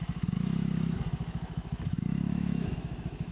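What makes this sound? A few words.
ATV engine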